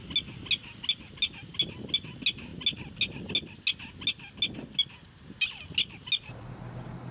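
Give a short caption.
Prairie dog alarm call.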